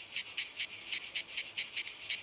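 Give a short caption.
Cicadas singing in chorus, a dense high buzz pulsing rapidly.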